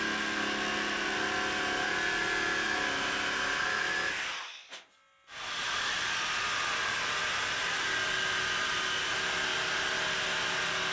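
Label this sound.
power tool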